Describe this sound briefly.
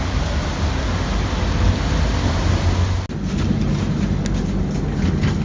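A tram rolling in to a platform stop, a steady low rumble of its running on the rails.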